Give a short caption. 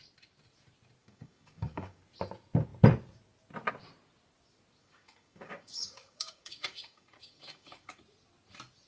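Scattered small metal clicks and knocks as a chainsaw's bucking spike and its screws are handled and fitted against the saw body. They come in bursts.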